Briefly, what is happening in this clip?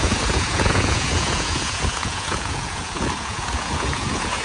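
Road traffic on a wet street in light rain: a steady wet hiss over low engine rumble.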